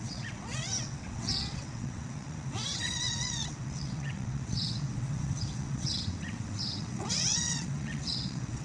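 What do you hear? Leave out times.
Black kitten meowing while being tickled: four longer high-pitched calls that sweep upward and waver, with shorter squeaks in between.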